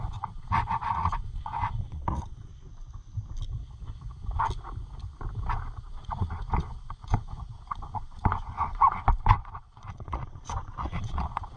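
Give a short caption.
Footsteps on wooden decking and scuba gear knocking and clinking as divers in full gear walk to the water's entry steps, over a constant low rumble on the microphone.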